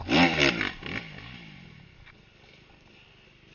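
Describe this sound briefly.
Quad's single-cylinder four-stroke engine running at low revs and blipped up and down.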